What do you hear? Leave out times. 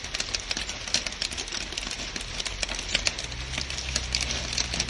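Steady rain falling on leaves and grass.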